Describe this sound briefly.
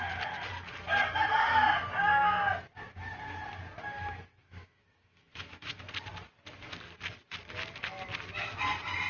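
A rooster crowing several times, each crow a pitched call that bends up and down.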